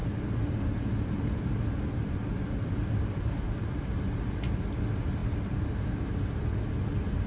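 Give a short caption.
Steady airliner cabin noise on final approach: the low, even rumble of the engines and the air rushing past, heard from inside the cabin.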